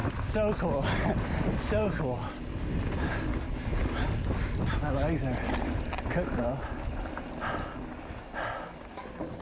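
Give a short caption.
Wind buffeting the microphone of a mountain bike's camera at speed, mixed with tyres rolling over loose dirt and the bike rattling on a downhill trail.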